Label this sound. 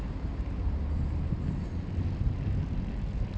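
bicycle ride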